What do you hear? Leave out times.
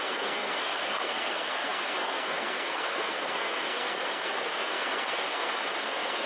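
River water flowing steadily, a continuous, unbroken rush.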